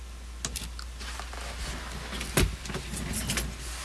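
A person getting up out of a leather office chair: scattered clicks, creaks and rustling, with one heavy thump about two and a half seconds in.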